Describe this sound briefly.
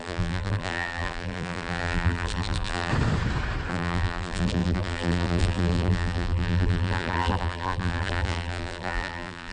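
Mountain bike riding fast down a dirt forest trail: tyres rolling over dirt and leaves, with frequent knocks and rattles of the bike over bumps, and wind rushing on the microphone.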